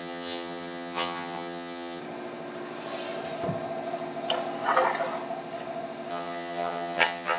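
Cabin running sound of a JR 205 series electric train: a steady hum with a few scattered knocks, then a quick run of sharp clicks close together near the end.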